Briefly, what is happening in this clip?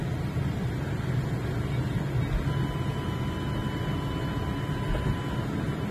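Sonny's tunnel car wash heard from inside a car: a steady rumble of the wash equipment, with cloth strips slapping and rubbing over the car and water spraying on the glass.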